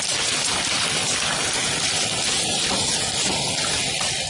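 Chicken breast strips frying in butter in a nonstick pan: a steady sizzling hiss with fine crackles.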